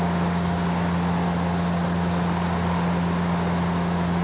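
Steady mechanical hum with one constant low drone tone and an even noise haze, from a running machine.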